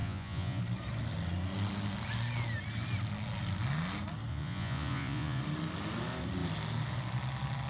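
Several modified compact demolition derby cars' engines running and revving, their pitch rising and falling as they accelerate and back off, loud and continuous.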